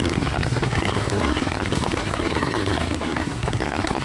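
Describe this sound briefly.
Steady rain falling on wet ground and vegetation, an even hiss of drops, with a low rumble that swells and fades several times.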